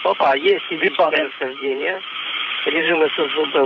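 A voice coming over a radio link, thin and band-limited with a steady hiss under it: the space-to-ground communications loop during the Soyuz undocking.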